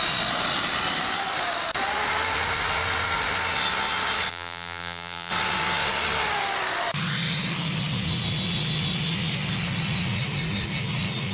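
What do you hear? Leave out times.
Handheld circular saw running and cutting through a wooden tabletop.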